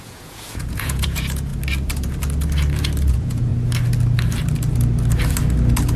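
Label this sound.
keyboard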